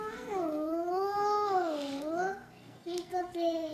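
A small child's high voice in long, drawn-out singsong calls that glide up and down in pitch, followed near the end by a couple of shorter falling calls.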